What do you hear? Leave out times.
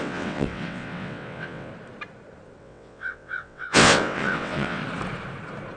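Shotgun blasts at turkeys.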